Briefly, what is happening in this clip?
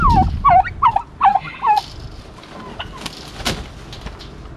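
Turkey calling in a quick run of short, falling yelps.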